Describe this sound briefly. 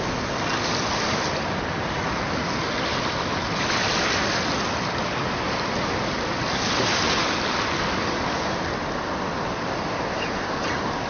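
Steady rush of fast-flowing, choppy river water, with wind buffeting the microphone.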